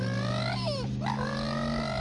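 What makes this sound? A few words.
dog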